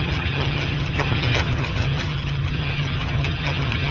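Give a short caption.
Rain falling on a car's roof and windshield, heard from inside the cabin as a steady hiss over a steady low rumble of the car.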